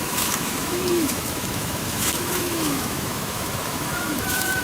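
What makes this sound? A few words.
dove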